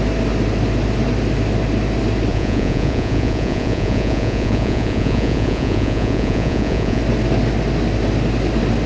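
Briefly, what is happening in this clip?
Steady machinery drone aboard a ship: a deep, even rumble with a faint steady hum above it, unchanging throughout.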